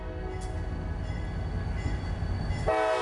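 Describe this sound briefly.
CSX freight locomotive's air horn sounding five blasts, each a chord of several steady tones.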